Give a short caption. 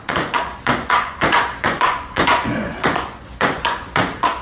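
Table tennis rally.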